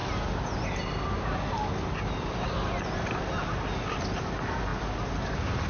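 Forest ambience: insects keep up a steady high-pitched drone while birds give short, scattered chirps and falling whistles, with a few faint clicks.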